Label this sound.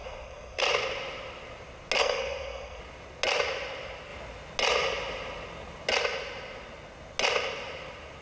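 percussion strikes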